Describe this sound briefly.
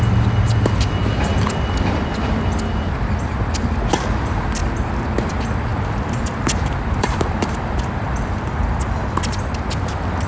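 Tennis ball struck by racket strings on a hard court during a rally.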